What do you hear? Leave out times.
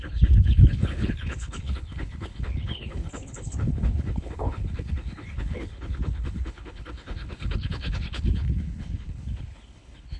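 A dog panting, quick and steady, over low gusty noise that swells up a few times.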